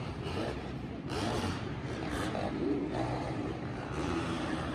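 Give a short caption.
Several four-stroke supercross dirt bikes running on the track, their engines revving up and down as they ride the jumps and whoops, with overlapping pitches rising and falling.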